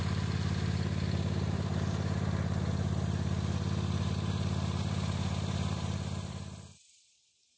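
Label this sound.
nitro RC truck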